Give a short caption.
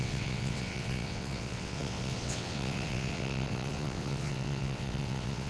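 Steady low rumble of outdoor background noise, like road traffic or a running engine, with no clear sound from the monkeys.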